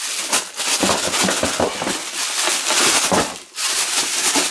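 Bubble wrap crinkling and crackling as a wrapped box is handled and drawn out of a cardboard box, with a short pause a little before four seconds in.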